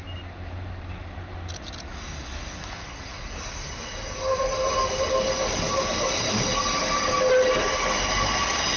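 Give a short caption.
Diesel train running close past the platform, its sound building to a loud rumble with the wheels squealing in several steady high tones.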